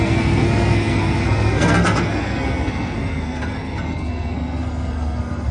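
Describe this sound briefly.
Heavy truck's diesel engine pulling a lowboy trailer loaded with a large excavator.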